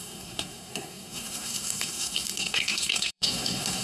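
Grass carp roe patty frying in shallow oil in a pan, a faint sizzle with light crackles that pick up about three seconds in. The sound drops out briefly twice.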